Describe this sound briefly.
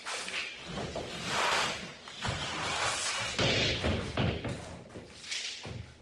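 Drywall being handled and worked: irregular thumps and scraping strokes on gypsum board.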